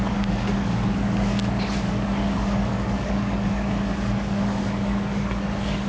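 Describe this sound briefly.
A steady hum with a constant low tone under an even hiss, holding level throughout. Faint soft swishes of a cloth wiping a whiteboard come through now and then.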